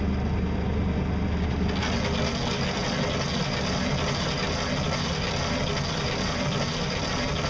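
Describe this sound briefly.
Small boat under way on its electric drive, a Leeson 1 hp 24-volt DC motor: a steady motor hum under the rush of water and wind past the hull.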